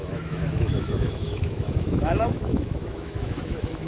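Wind buffeting the microphone outdoors, a steady low rumble throughout. A brief voice rises in the background a little after two seconds in.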